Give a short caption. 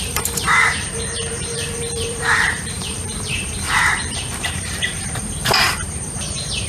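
Birds chirping outdoors.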